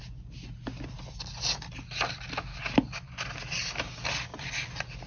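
A hardcover book being opened and handled: its paper dust jacket and pages rustle and scrape softly, with small crinkling clicks.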